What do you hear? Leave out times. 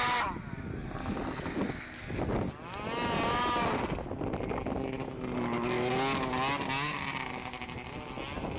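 Snowmobile engine revving in repeated bursts of throttle, its pitch rising and falling with each one.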